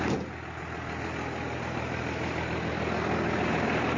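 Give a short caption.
First-gen Dodge Cummins 5.9-litre inline-six turbo diesel idling steadily.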